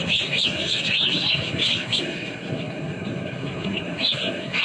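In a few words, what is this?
songbird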